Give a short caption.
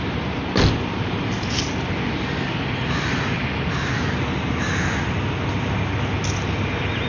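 Crows cawing and small birds chirping over a steady low background hum.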